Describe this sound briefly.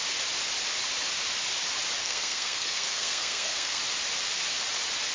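Water of a tall waterfall cascading down rock slabs: a steady, even hiss.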